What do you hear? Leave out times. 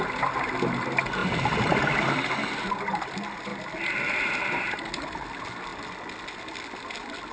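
A scuba diver breathing underwater through a regulator.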